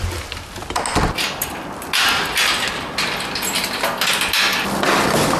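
Front door and metal security grille being unlatched, opened and shut: a run of latch clicks and sharp metallic knocks and clanks, the loudest about two and four and a half seconds in.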